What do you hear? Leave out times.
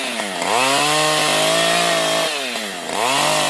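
Husqvarna 550 XP two-stroke chainsaw running hard while its chain is swept flat across the face of a wooden plank to plane it smooth.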